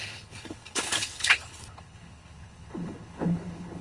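A few short clicks and rustles of hands handling an ice-fishing rod, line and jig, the sharpest about one and a half seconds in, with a brief low hum near the end.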